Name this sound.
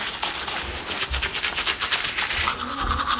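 toothbrush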